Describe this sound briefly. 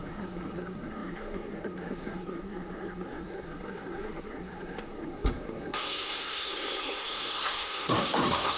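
A steady low hum.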